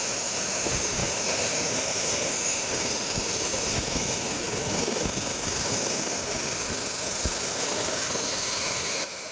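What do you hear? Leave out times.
Plasma cutter arc hissing as a CNC machine torch on an 80-amp Hynade plasma cutter cuts diamond plate steel.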